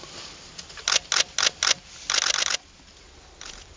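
Camera shutter clicks: four single clicks about a quarter second apart, then a quick burst of several more in rapid succession.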